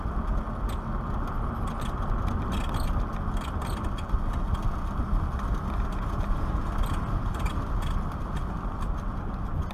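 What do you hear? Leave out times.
Wind rushing over the microphone and tyres rolling on asphalt from a Black Tea Bonfire X electric motorcycle under way, with no engine sound. Light ticks and rattles come through now and then.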